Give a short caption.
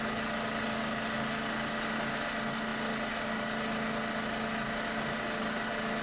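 Metal lathe running steadily, boring out an aluminium motorcycle engine crankcase with a boring bar; the motor and gearing give a constant hum with several steady tones.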